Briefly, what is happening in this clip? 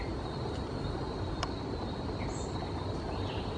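Forest ambience.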